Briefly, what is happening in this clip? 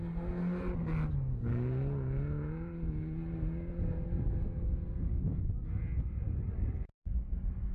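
Volvo 360 rallycross car's engine revved hard through a loose gravel corner, its pitch climbing and dropping with throttle and gear changes over a rush of gravel and tyre noise.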